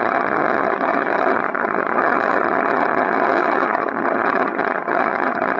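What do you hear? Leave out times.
Yaesu FRG-8800 shortwave receiver tuned to CNR 1 on 5945 kHz in the 49-metre band, playing steady, dense static and fading noise with the weak AM broadcast buried under it.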